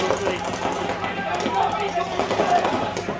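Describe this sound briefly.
Paintball markers firing in rapid strings of shots, under shouting voices.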